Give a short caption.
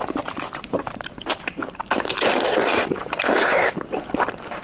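Close-miked eating of oysters off skewers: biting and chewing, made up of many short wet smacks and clicks, with louder flurries here and there.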